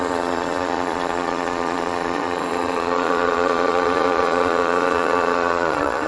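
Aciera F3 milling machine's spindle motor, run through a variable-frequency drive, starting as the green button is pressed and then running with a steady hum and whine. Near the end its pitch starts to fall as the spindle slows down.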